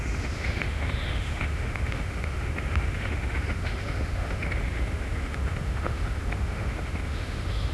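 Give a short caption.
Wood ants moving over the needle thatch of their nest, picked up by contact microphones: a dense, steady crackling and fizzing with scattered sharper ticks.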